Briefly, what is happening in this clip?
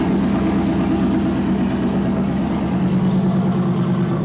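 A 5.3-litre LS V8 being started for the first time: three short bursts of cranking.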